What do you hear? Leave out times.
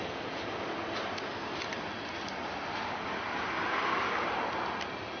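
Train rolling past, steel wheels running on the rails.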